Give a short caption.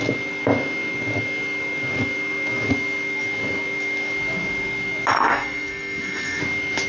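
Ceramic bowl clinking and knocking as flour is tipped and tapped out of it into a plastic mixing bowl.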